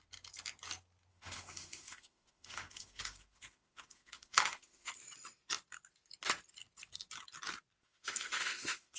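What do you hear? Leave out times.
Hands handling a small box of fake nails and its packaging.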